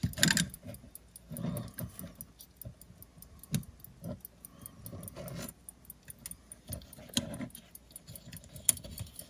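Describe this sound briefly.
Antique Elgin pocket watch running, with a faint, fast, even tick.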